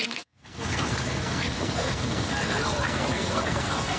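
Steady rumble and road noise inside a vehicle travelling at highway speed, starting suddenly after a cut about half a second in. Faint voices sit under the noise.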